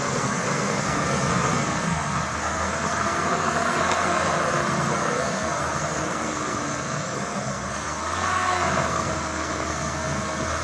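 Engine of a loaded off-road 4x4 running hard under load while its wheels spin in loose, soft dirt on an uphill track: the vehicle is bogged, sinking under its 700–800 kg load. The engine note picks up and gets a little louder about eight seconds in.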